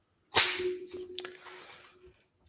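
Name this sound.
snap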